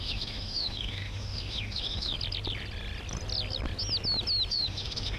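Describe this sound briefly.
Birdsong.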